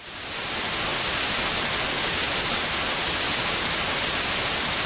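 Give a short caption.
Television-static hiss.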